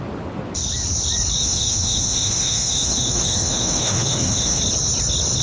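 Insects shrilling in a steady high-pitched drone with a faint regular pulse about three times a second, starting abruptly about a second in.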